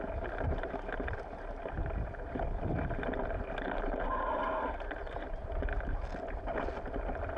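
Touring bicycle rolling over bumpy grass: a steady rumble with frequent rattles and knocks from the frame and the loaded panniers.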